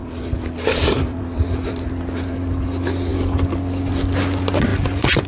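Footsteps on a sandy roadside verge with rubbing and handling noise from a hand-held phone, over a steady low hum. Two sharp knocks about four and a half seconds in are the loudest sounds.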